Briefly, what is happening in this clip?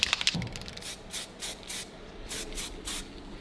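Aerosol spray-paint can hissing as it coats a speedometer housing in black.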